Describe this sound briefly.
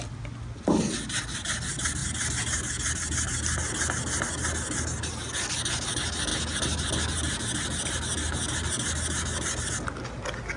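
Quick hand strokes scraping and rubbing on the fresh paint of a truck body panel, working down a paint run.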